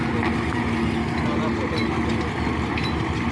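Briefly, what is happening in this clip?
Diesel engine of a tractor-trailer truck running at low speed while it slowly reverses a long flatbed trailer, a steady engine hum.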